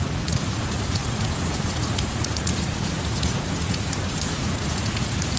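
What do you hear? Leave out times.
Steady rain: a constant hiss with many sharp ticks of individual drops landing close by.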